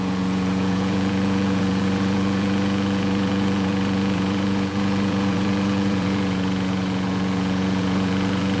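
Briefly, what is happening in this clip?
Troy-Bilt self-propelled mower's small single-cylinder engine running steadily just after starting. A noise comes from the top of the engine, which the owner guesses is a faulty recoil starter or starter pawls.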